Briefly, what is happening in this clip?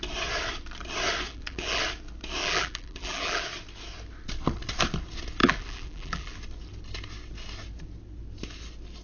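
Compressed red sand block being shaved with a serrated plastic knife.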